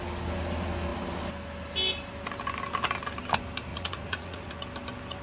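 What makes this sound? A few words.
car tyre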